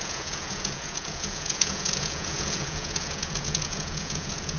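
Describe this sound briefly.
Coal forge fire lit with straw, crackling and popping more and more densely as it catches.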